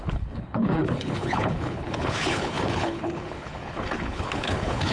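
Small wooden gaff-rigged sailboat under way, reefed, in a fresh breeze: water rushing and slapping along the hull, with scattered knocks and rattles from the sails and rigging and a louder burst about a second in.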